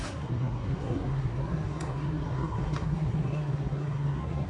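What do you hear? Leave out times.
Occasional sharp metallic clicks from an Allen wrench on a bicycle's mechanical disc brake caliper as it is unbolted from the fork, over a steady low background rumble.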